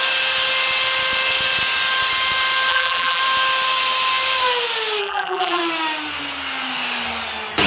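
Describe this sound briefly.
Plunge router with a keyhole bit cutting a hanging slot in oak.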